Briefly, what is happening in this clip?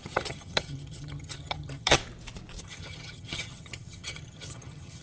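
Close-miked chewing and crunching of fast food, with many small crackles and mouth clicks, over a steady low hum.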